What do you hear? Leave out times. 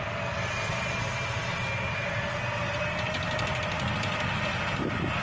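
M1A2 Abrams tanks' gas-turbine engines whining over a low rumble, the whine rising and falling in pitch as the tanks move.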